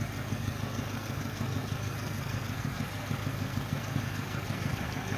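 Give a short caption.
Fiat 500 Abarth's turbocharged 1.4-litre four-cylinder engine idling steadily.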